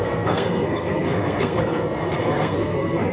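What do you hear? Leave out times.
Candy front-loading washing machine running mid-cycle, its drum turning with water and suds in it.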